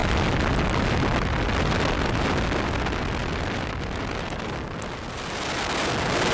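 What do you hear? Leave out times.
Wind rushing over a microphone held out of a moving car's window, together with tyre and road noise.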